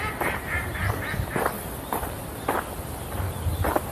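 Ducks quacking, a quick run of short calls in the first second or so, then footsteps on a dirt path.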